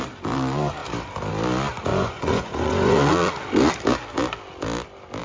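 Dirt bike engine revved in repeated short bursts as it is worked over rocks and logs on a technical trail, its pitch rising and falling with each blip of the throttle. It is loudest about two and a half to three and a half seconds in.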